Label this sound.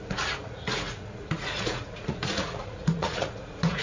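spoon stirring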